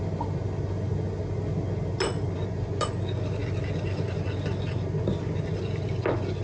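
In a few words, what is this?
dishes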